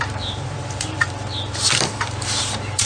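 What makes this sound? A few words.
plastic bag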